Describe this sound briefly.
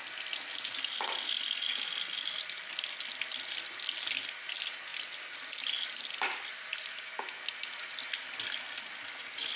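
Kitchen tap running water over a savoy cabbage in a large sieve, rinsing sand out of its leaves. There are a few short knocks in the flow as the cabbage and sieve are handled.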